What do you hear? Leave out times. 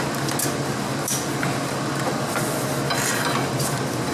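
Hand tools, a large socket and breaker bar, clinking and tapping against metal in irregular, scattered knocks while being fitted onto a cylinder-head bolt. A steady low hum runs underneath.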